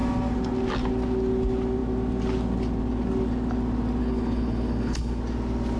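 Kubota mini excavator's diesel engine running steadily under hydraulic load as its bucket comes down onto logs in a dump trailer. A few sharp knocks of the bucket on wood cut through, the loudest about four and a half seconds in.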